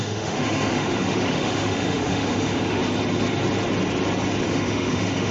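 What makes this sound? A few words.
shrink-wrap machine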